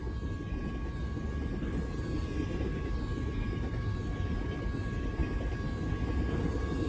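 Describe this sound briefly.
Double-stack intermodal train's container well cars rolling past at speed: a loud, steady rumble of steel wheels on rail that grows a little louder. Two thin steady high tones sound above the rumble.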